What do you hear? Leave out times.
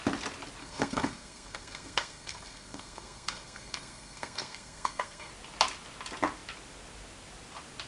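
Scattered light clicks and crackles of a thin plastic orchid pot and roots being handled and pulled apart.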